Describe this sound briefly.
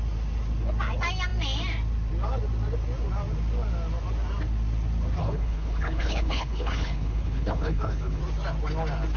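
Small motorboat under way at speed, heard from inside its cabin.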